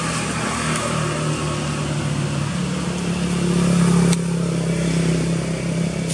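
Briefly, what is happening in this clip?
A motor vehicle driving past on a road.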